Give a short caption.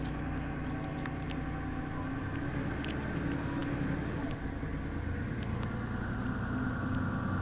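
Mercedes-Benz Citaro city bus engine running at a standstill.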